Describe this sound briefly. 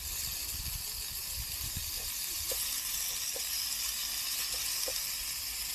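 Pork jowl (hangjeongsal) sizzling on an electric grill: a steady frying hiss with small pops of spattering fat here and there.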